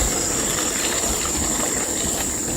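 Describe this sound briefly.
Bicycle rolling along a gravel trail, its tyres making a low rough rumble with small clicks of stones, under a steady high-pitched insect trill.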